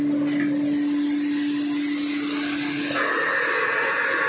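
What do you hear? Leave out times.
Automatic facial tissue bundling machine running: a steady machine hum and whir.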